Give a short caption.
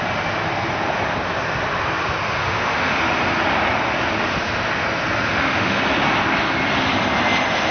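Air France Airbus A321's CFM56 jet engines on final approach with gear down, the rush growing louder as it comes close, with an engine whine that slides down in pitch as it passes.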